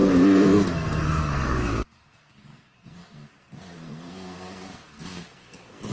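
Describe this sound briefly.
Two-stroke Yamaha dirt bike engine revving up and down hard as it is ridden through ruts, heard close from the bike itself.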